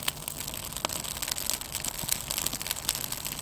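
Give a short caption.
Small campfire of damp wood catching and growing: frequent irregular sharp crackles and pops as the flames take hold.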